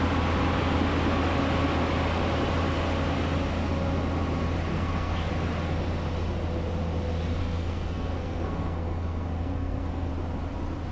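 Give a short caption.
Van driving along a rough dirt track: a steady low engine drone under continuous road rumble, with short knocks and rattles from the body as it goes over the bumps.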